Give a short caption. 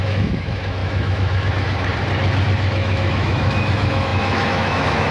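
Amtrak passenger train running past a station platform.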